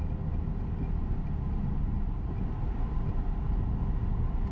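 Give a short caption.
Car cabin noise while driving.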